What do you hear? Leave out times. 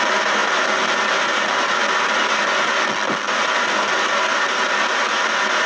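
P-SB7 spirit box in reverse sweep, played through stereo speakers: a steady hiss of radio static as it scans stations.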